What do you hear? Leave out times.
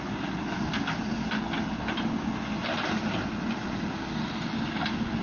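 JCB 3DX backhoe loader's diesel engine running steadily under load while the backhoe digs. A few sharp metallic knocks come from the arm and bucket.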